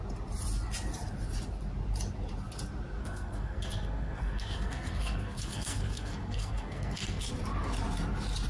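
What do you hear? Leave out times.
Hands unpacking a power cord: the cable knocks against the cardboard box as it is lifted out, and the paper wrap is rustled and pulled off the coil, making many sharp clicks and crackles.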